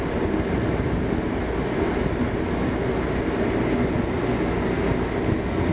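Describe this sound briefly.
Tour boat Marbella 3's engine running with a steady low drone, heard from its deck.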